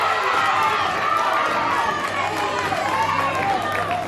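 A crowd of women's voices calling out and chattering over one another, several high-pitched shouts overlapping at once.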